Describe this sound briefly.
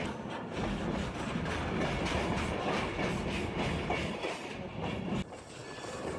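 A moving train's wheels rolling on the rails, with a clickety-clack over the track.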